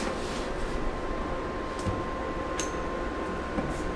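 HP large-format printer initialising, its fans giving a steady hum with a constant faint tone, and a couple of light clicks about two and three seconds in.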